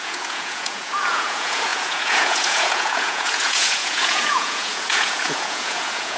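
An Asian elephant scuffing and kicking at wet mud with a forefoot: a few sharp wet scrapes, roughly a second and a half apart, over a steady outdoor hiss.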